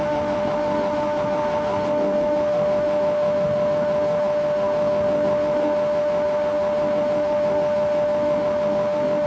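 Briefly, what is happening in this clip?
Wood lathe running steadily: an even machine hum with a constant whine over a hiss.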